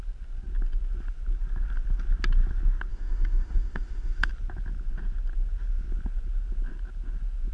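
Wind buffeting the microphone of a camera carried by a skier on the move, a loud, steady low rumble, with a few sharp knocks, the loudest about four and a half seconds in.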